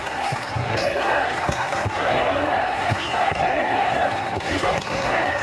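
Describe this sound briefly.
Basketball being dribbled and bounced on a wooden gym floor under many spectators' voices shouting, all echoing in a large hall.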